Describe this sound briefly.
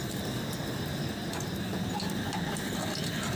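Scattered light clicks of a steel slotted spoon knocking against a steel pot as fried gulab jamuns are tipped into sugar syrup.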